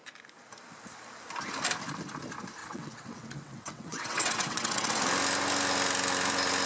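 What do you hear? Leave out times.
Four short hisses of starting fluid sprayed into the carburetor.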